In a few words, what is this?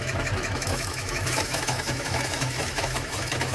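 meat grinder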